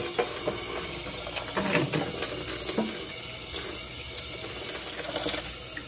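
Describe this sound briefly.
Cold water running from a kitchen tap into a stainless steel sink, splashing over hands and a plate as soil is rinsed off a lettuce seedling's roots. The flow is steady.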